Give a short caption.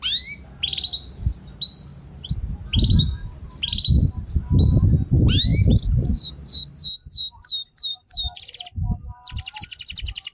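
Domestic canary singing fast trills of quickly repeated, high downward-sweeping chirps, phrase after phrase.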